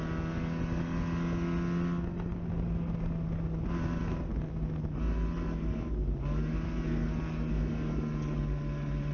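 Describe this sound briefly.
Four-cylinder dirt-track race car's engine running hard, heard from inside the cockpit.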